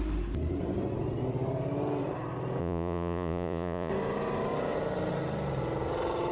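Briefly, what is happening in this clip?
Coyote 5.0 V8 Mustang with a Corsa Extreme exhaust pulling hard, heard from inside the cabin.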